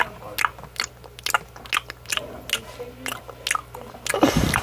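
Crunchy cookie being chewed close to the microphone: irregular sharp crunches a few tenths of a second apart, with a brief low bump about four and a half seconds in.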